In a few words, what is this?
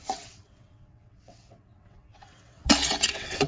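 scraping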